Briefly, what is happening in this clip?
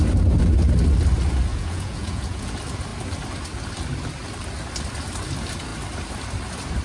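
Steady rain falling.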